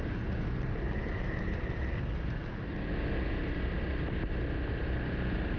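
Motorcycle running at a steady speed on the move, an even engine drone with no change in pitch.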